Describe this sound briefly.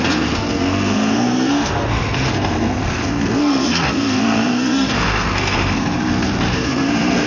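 Fantic XE 300 two-stroke enduro motorcycle engine under hard riding, its pitch repeatedly climbing and dropping as the throttle is opened and closed through the gears.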